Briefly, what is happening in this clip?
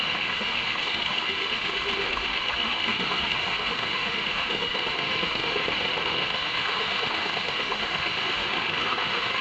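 JENZ HEM 593-R truck-mounted drum chipper running steadily under load as it chips poplar, a loud continuous mechanical din.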